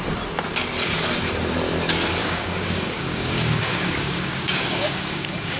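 Building-site noise: a motor runs steadily with a low hum, while a few sharp knocks ring out as cement render is levelled on a wall.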